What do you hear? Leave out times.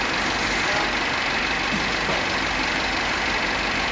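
Truck engine running steadily to power a truck-mounted loader crane as it lifts a load, over street traffic noise.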